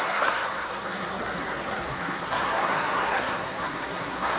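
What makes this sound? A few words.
diesel locomotive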